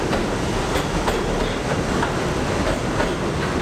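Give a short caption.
R62A subway train running on elevated track: a steady loud rumble of steel wheels on rail with a clickety-clack over the rail joints.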